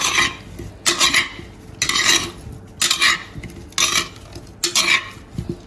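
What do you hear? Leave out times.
Metal spoons tossing a cucumber and tomato salad in a ceramic bowl, scraping and clinking against the bowl in a steady rhythm of strokes.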